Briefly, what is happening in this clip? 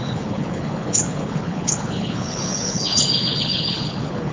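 Birds chirping.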